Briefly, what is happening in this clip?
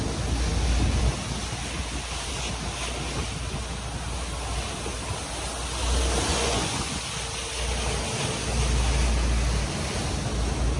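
Wind buffeting the microphone in gusts over the hiss and slap of waves and spray as a motor yacht runs through a 3-5 foot chop, with the steady drone of its twin Crusader 502 big-block V8 inboards underneath.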